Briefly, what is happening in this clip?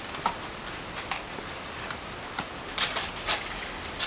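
Kittens' claws scratching and scrabbling on cardboard and blankets: irregular short scratchy clicks and rustles.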